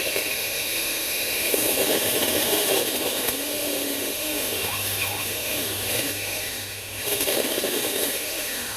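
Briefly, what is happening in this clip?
Cordless electric pole saw running in two long spells, its chain cutting through small branches, the motor pitch wavering as it takes load.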